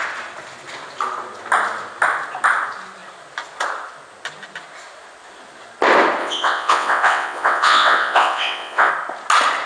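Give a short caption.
Celluloid-style table tennis ball clicking on the table and off the bats.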